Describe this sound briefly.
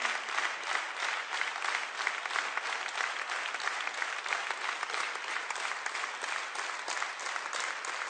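Large audience applauding, the clapping falling into a steady, even rhythm.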